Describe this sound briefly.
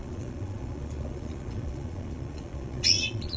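Caged canaries calling.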